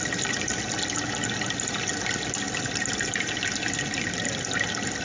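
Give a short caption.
Aquarium water bubbling and trickling steadily, with a constant fizz of fine popping from the air bubbles and the filter's water flow.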